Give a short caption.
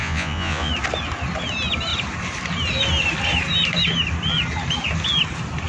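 Chickens in a backyard coop peeping.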